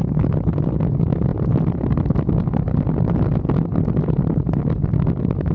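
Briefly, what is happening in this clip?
Touring motorcycle cruising: a steady low engine rumble mixed with wind buffeting on the microphone.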